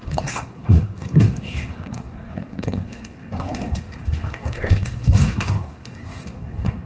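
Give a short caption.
Bulldog playing with a bath towel.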